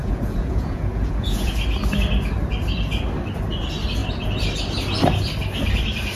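Small birds chirping in rapid trills in two stretches, over a low background hum. A single sharp click about four and a half seconds in, as the lid of the cardboard phone box is lifted off.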